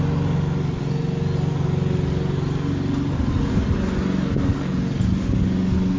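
A motor running steadily with a low hum, with a few faint clicks about two-thirds of the way through.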